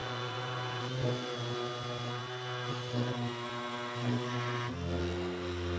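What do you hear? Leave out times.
Bosch GEX 18V-125 cordless random orbit sander on full speed setting 6, sanding wood with 80-grit paper.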